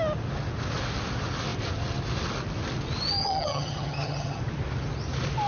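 Macaque giving three short falling calls, near the start, about halfway and near the end, with a brief higher rising chirp just before the second.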